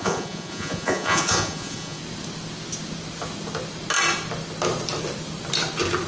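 A few scattered clicks and light knocks of a knife against a metal pan as sausage is sliced in it, the loudest about four seconds in.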